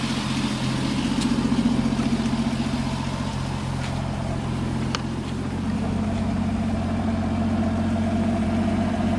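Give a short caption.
Triumph 2.0-litre Vitesse straight-six engine idling steadily.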